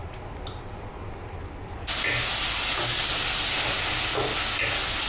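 Capsicum, carrot and green chilies sizzling in a hot steel wok while being stir-fried with a wooden spatula, the spatula scraping the pan a few times. The loud sizzle starts suddenly a little before halfway, with only a quieter low hum before it.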